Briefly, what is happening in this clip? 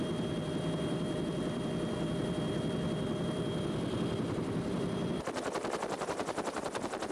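UH-1 Huey helicopter heard from inside the cabin.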